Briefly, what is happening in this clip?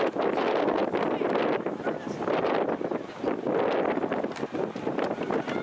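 Crowd of spectators cheering and shouting together, a dense wash of many voices, with wind buffeting the microphone.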